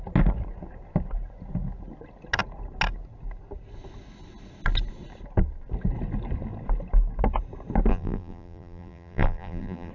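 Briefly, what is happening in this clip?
Scuba diver breathing through a regulator, heard underwater.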